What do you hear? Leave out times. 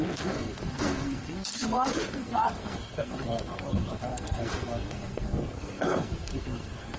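Rapier blades striking each other in a fencing bout.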